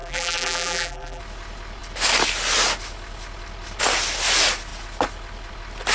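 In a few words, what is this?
snow shovel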